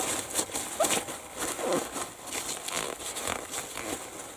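Paper towel crinkling and rubbing in irregular scratchy strokes as it is wiped.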